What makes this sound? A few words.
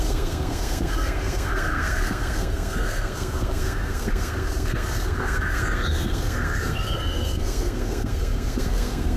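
crow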